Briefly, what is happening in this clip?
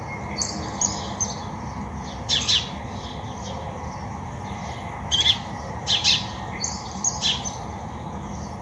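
Birds chirping.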